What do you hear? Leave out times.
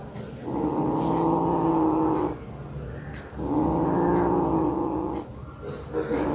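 A cat growling over a piece of fish.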